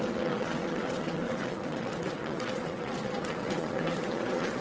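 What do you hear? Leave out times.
Old water-mill drive running: a large cast-iron wheel and shaft turning in a greased plain bearing, making a steady rumble with a steady hum and many irregular light clicks and clacks.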